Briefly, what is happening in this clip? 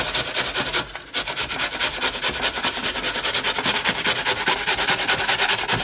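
Peeled raw potato being grated on a stainless-steel box grater.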